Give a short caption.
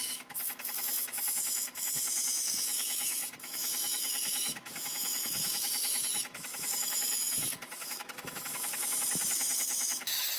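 A tool scraping across wood in repeated strokes, with short breaks between strokes, over a steady faint hum.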